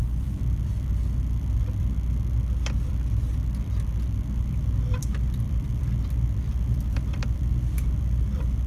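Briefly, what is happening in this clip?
Small scattered clicks and taps of hands working on an opened Samsung Galaxy S4 as its charging-port flex board is swapped, over a steady low rumble.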